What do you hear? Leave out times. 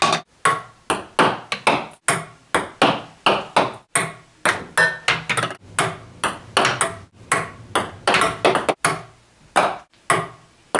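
Ping-pong ball bouncing again and again, a steady string of sharp clicks that come in quick runs as the ball hits and rebounds, with a pause now and then between runs.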